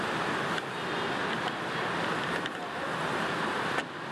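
Yaki ramen noodles, meat and vegetables sizzling steadily in hot oil in a frying pan while being stir-fried with a wooden spatula.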